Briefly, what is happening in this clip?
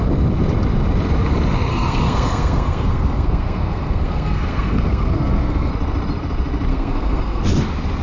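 Bajaj Pulsar RS200 motorcycle in city traffic, heard through the rider's microphone as a steady mix of engine, wind and road noise.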